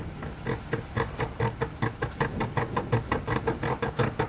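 Round needle file rasping back and forth in a pivot hole of a brass clock plate, in quick even strokes, about four a second. The worn hole is being filed over to move its centre to the right meshing distance before it is bushed.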